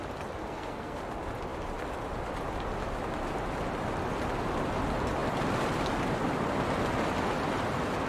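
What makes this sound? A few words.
rain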